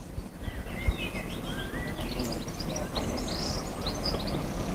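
Songbirds chirping and trilling in short bursts for a few seconds, over a faint low outdoor rumble.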